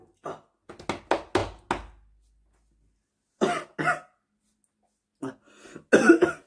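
A man coughing in several short fits, a quick run of coughs about one and a half seconds in and more near the end, his throat irritated by very spicy noodles.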